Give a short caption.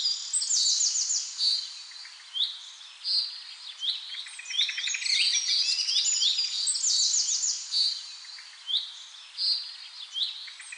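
Birds singing and chirping in a dense, overlapping chorus of high-pitched trills and short calls.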